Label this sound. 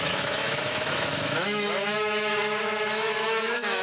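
motorcycle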